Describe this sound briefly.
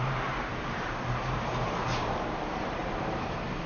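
Outdoor background noise with a passing vehicle.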